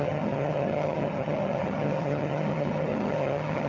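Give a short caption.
Steady whirring drone of the fans and heaters blowing hot air through the room for a bed bug heat treatment, with a constant low hum under it.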